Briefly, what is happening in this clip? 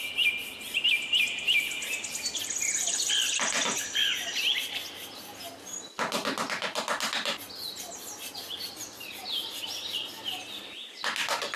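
Small birds chirping and twittering, with several bursts of short knocks and scrapes.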